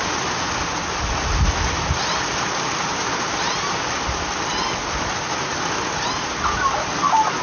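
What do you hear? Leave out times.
Australian magpies giving short bursts of warbling calls now and then over the steady hiss of falling rain.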